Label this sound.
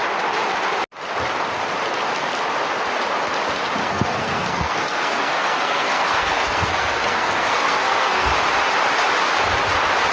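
rain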